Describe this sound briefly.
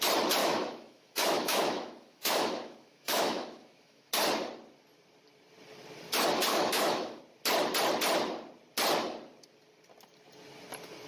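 Revolver shots fired in quick strings, each with an echoing tail.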